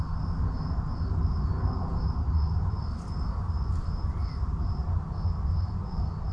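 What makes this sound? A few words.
cricket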